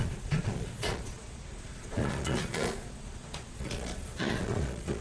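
A few faint, scattered knocks and clicks from handling the sheet-metal file cabinet during assembly, the loudest about two and a half seconds in.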